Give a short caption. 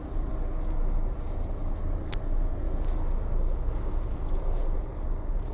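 Volvo truck's diesel engine running steadily at low speed, heard from inside the cab as a deep rumble.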